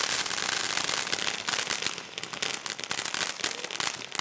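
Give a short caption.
Ground fountain firework (Dominator Poker Face, DM705) spraying sparks: a steady hiss packed with dense crackling.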